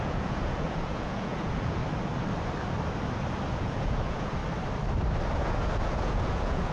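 Wind buffeting the microphone: a steady rushing rumble with no other distinct sound, gusting louder about four and a half seconds in.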